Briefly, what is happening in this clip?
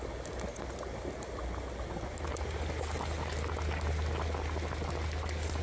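Chicken and egg soup boiling hard in a large wok over a wood fire.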